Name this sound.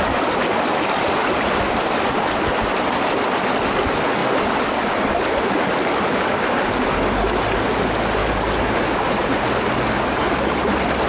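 stream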